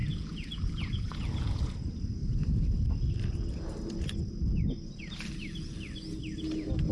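Birds chirping: runs of short, quick falling chirps that come in two spells, over a steady low rumble that grows louder near the end.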